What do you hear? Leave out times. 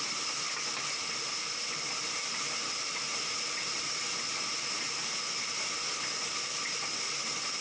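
Large belt-driven band saw running and ripping a log lengthwise into planks: a loud, steady hiss and whine of the blade through the wood.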